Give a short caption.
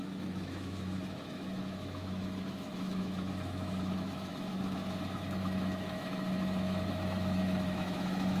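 Kubota DC70 rice combine harvester running under load as it cuts and threshes: a steady diesel engine drone with a mechanical rushing over it. It grows louder as the machine comes close and passes.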